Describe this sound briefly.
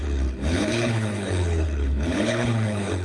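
A 2019 Audi A4 B9's de-catted Armytrix valved exhaust idling.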